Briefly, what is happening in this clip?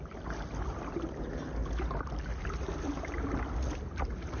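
Sea water splashing and slapping against a plastic sit-on-top kayak riding the chop.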